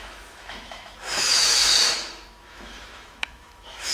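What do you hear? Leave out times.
A man's heavy breaths while doing wide-grip pull-ups.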